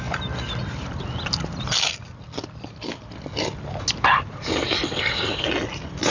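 Crunchy bites into kerupuk crackers and chewing, close to the microphone, with sharp crunches scattered through. Underneath runs a low steady hum that stops about one and a half seconds in.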